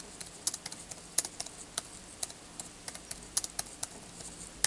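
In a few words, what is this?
keyboard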